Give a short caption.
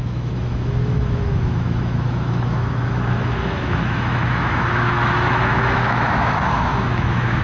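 Golf tee shot with a 4 iron.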